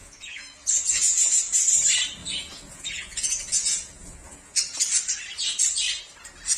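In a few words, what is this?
budgerigar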